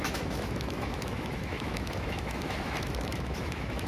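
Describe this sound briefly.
Diesel-hauled passenger train running along the track, a steady rumble and rush of wheel and rail noise.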